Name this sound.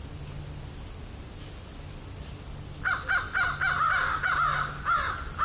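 animal call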